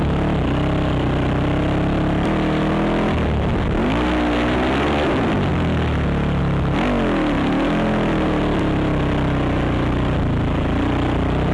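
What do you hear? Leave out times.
Honda TRX450R quad's single-cylinder four-stroke engine running hard under throttle, its pitch swelling and dropping several times as the rider goes on and off the gas.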